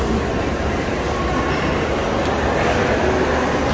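Steady background din of a busy shopping-mall food court: distant chatter over a constant ventilation hum.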